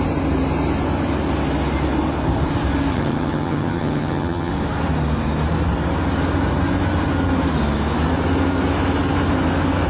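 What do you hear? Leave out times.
Large Caterpillar hydraulic mining excavator's diesel engine running steadily under load.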